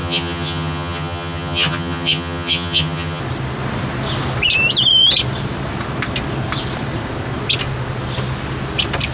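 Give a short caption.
Helmeted guineafowl chattering.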